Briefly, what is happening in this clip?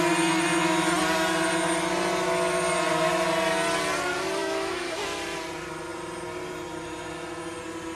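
DJI Mavic Mini drone's propellers humming in flight.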